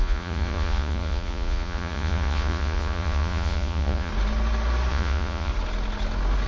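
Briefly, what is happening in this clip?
4x4 ute driving over a rough sandy dirt track, its engine running steadily under a heavy low rumble.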